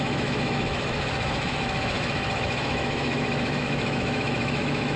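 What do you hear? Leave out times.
Oliver 2255's Caterpillar 3150 V8 diesel running steadily at low speed while the tractor is driven around a snowy field to warm up after a cold start. It is heard close up from the hood.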